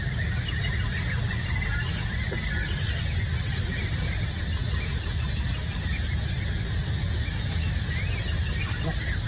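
Outdoor ambience: a steady low rumble with faint, scattered bird calls.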